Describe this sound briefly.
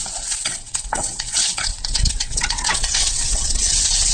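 Asparagus and bacon sizzling in a nonstick frying pan over medium heat, with the spatula scraping and clicking against the pan as the pieces are stirred.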